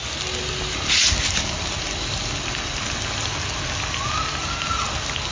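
Pork curry sizzling steadily as it fries in its sauce in a metal pot, with a wooden spoon stirring and scraping through it; the loudest scrape comes about a second in.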